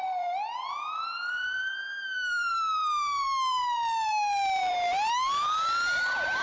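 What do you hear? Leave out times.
Sirens of approaching fire engines.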